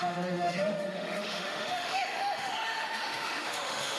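A basketball dribbled on an indoor gym court, with sneakers squeaking in short chirps as players run, and a voice calling out in the first second or so.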